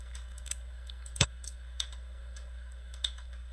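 About a dozen light, irregular clicks from a computer mouse and keyboard, one louder about a second in, over a steady low hum.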